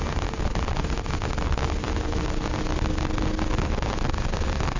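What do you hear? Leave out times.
Car driving at track speed: engine running under load with heavy low road and wind rumble.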